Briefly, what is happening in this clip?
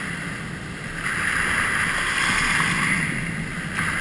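Small lake waves breaking and washing up over a beach of rounded pebbles.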